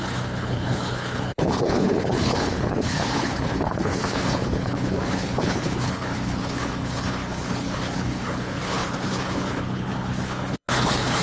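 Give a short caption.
Small boat's outboard motor idling with a steady low hum over the wash of water.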